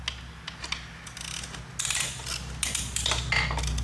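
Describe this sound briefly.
Ratchet clicking in several short runs of rapid clicks as it tightens a band-type piston ring compressor around a piston, squeezing the rings in before the piston goes into the bore.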